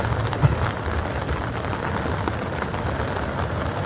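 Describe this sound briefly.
Steady rain with a freight train's hopper wagons rolling away along the track.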